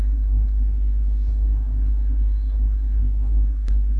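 Steady electrical mains hum with a fainter steady tone above it, and a single sharp click just before the end.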